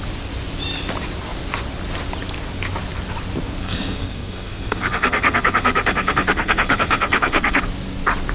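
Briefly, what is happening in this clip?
A small terrier panting rapidly while it chews a bone.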